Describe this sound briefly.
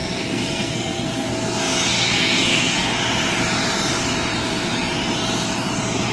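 Steady engine drone with a constant whine from a Boeing 777 under tow behind its tug, growing a little louder as it comes slowly closer.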